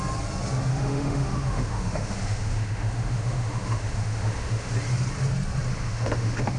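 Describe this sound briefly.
Turbocharged TB42 4.2-litre straight-six petrol engine of a Nissan GQ Patrol comp truck, heard from inside the cab. It runs at low revs.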